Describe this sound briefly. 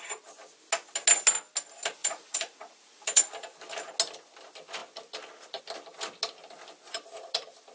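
Metal-on-metal clinks, taps and scrapes of hand work on a small metal lathe, including a chuck key turning in the three-jaw chuck. Irregular sharp knocks throughout.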